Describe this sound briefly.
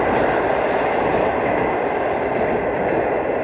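Long diesel-hauled passenger train rolling past on the rails, its coaches' wheels rumbling and clacking. The sound fades steadily as the tail of the train draws away.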